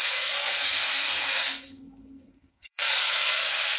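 Makita hedge trimmer running at full speed, its blades cutting through a leafy shrub with a steady high buzzing hiss. It cuts off just before one and a half seconds in and starts again abruptly about a second later.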